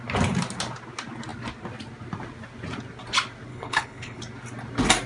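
Empty manual wheelchair being rolled across a tile and wood floor: scattered light clicks and rattles, with a cluster of louder knocks near the end.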